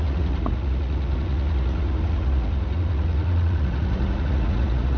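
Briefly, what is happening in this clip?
Single-engine Cessna's piston engine and propeller droning steadily in flight, heard inside the cockpit.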